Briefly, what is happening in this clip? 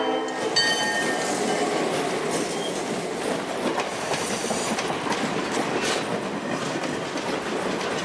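Diesel locomotive air horn sounding several multi-note blasts for a grade crossing.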